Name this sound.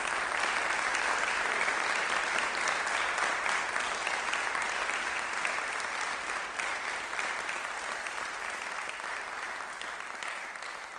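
applause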